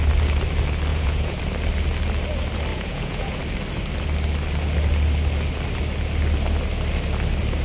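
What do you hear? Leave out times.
Steady, even rain with a low rumble underneath.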